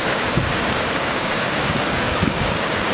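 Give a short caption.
Waterfall cascading over a rocky slope: a steady, dense rush of white water.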